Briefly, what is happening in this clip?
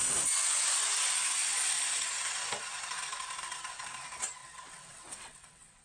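An electric woodworking power tool running on wood with a steady high whine and a few sharp knocks.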